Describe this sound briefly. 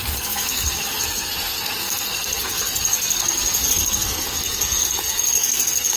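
Electric hand drill boring a hole into the metal of a York rake with a cheap drill bit, the hole lubricated with oil.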